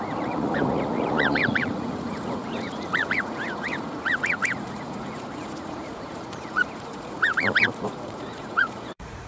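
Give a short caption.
Canada goose goslings peeping.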